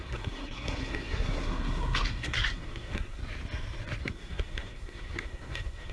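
Wind rumbling on the microphone of a camera riding on a moving bicycle, with scattered light clicks and rattles throughout and a brief louder rush of noise about one and a half to two and a half seconds in.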